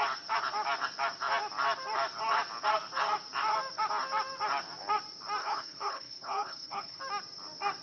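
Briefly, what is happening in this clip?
A large flock of flamingos calling.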